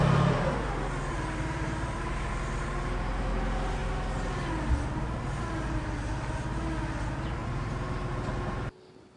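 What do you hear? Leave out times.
A Clark forklift's engine runs as the forklift drives and manoeuvres, its pitch rising and falling with the throttle.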